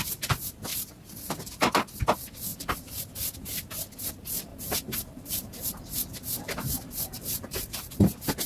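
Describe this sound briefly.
Scattered light clicks, taps and knocks of household items being handled and moved about a room, at an irregular pace.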